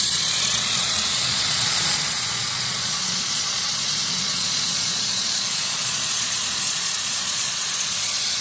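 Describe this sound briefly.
A steady hiss.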